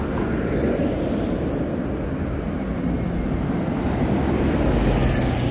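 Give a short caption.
Road traffic on a busy city street.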